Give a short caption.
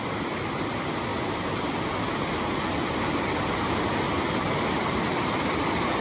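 Shallow stream rushing over rocks and a small riffle: a steady wash of running water that grows gradually louder.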